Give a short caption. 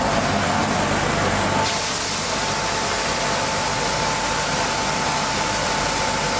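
CNC sanding machine running and sanding a poplar snowboard core: a steady loud noise with a constant whine.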